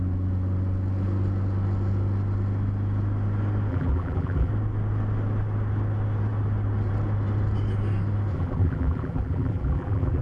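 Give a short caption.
Car engine running under way.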